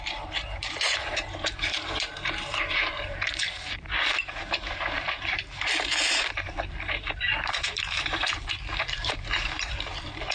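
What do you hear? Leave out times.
Eating sounds.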